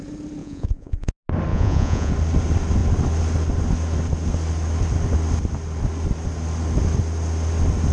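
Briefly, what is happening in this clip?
Small outboard motor driving an inflatable boat at speed: a steady low drone with wind and water spray noise.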